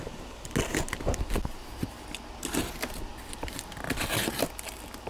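A cardboard box of metal hairpin table legs and hardware being handled and opened: scattered knocks and scrapes with a light jangle of loose metal parts, the loudest knocks about a second and one and a half seconds in.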